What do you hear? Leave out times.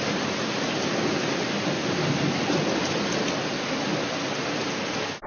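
Heavy rain pouring steadily in a thunderstorm.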